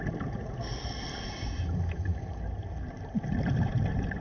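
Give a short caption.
Scuba breathing heard underwater through the camera housing.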